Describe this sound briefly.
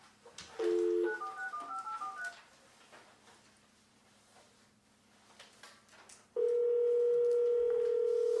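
A telephone call being placed. A short burst of dial tone.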